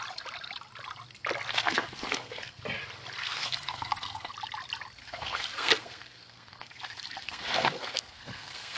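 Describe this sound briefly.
Shallow muddy water sloshing and trickling as a round woven fishing sieve is pushed and scooped through a grassy streamlet, in a run of irregular splashy swishes.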